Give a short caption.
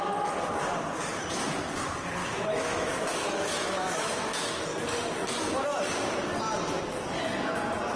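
Table tennis ball clicking against paddles and the table in quick runs of rallies, with more ball clicks from other tables nearby. People's voices talk in the background.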